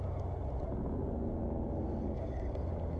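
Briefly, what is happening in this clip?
Wind buffeting the camera microphone, a steady low rumble.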